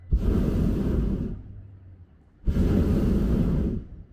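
Hot-air balloon's propane burner firing in loud blasts: two bursts of about a second each, each starting suddenly, with a third starting at the very end.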